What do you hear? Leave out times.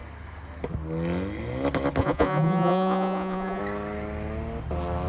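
Tuned Škoda Octavia vRS 245's turbocharged 2.0 TSI four-cylinder, with an axle-back Remus exhaust, accelerating hard.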